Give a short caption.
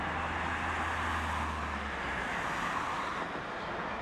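City road traffic.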